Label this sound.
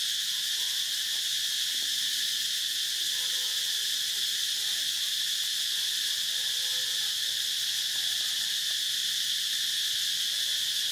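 insects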